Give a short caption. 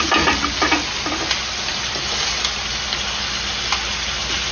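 Chicken piccata pan sauce simmering and sizzling in frying pans on a gas range, a steady hiss over a low hum.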